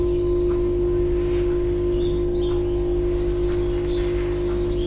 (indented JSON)
{
  "title": "Unnamed Road, Dorchester, UK - Morning Kinh Hanh at New Barn",
  "date": "2017-10-01 07:25:00",
  "description": "Morning walking meditation (Kinh Hanh) for a group of practitioners at New Barn Field Centre in Dorset. This upload captures the movement from sitting meditation to walking meditation and back. The sounds of the bells, practitioners and rustling of clothing are underpinned by the buzz of four electric heaters overhead, the ticking of a clock behind and sounds of planes and birds outside. (Sennheiser 8020s either side of a Jecklin Disk on a SD MixPre6)",
  "latitude": "50.73",
  "longitude": "-2.49",
  "altitude": "115",
  "timezone": "Europe/London"
}